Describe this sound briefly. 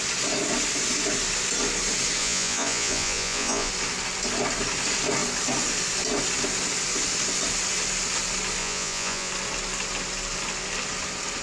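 Boiled potato chunks frying in oil in a metal karahi, sizzling steadily, while a metal spatula scrapes and clinks against the pan with each stir.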